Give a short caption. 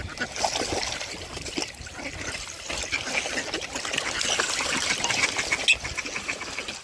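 Ducks quacking amid splashing water as Pacific black ducks and black swans jostle for food at the surface.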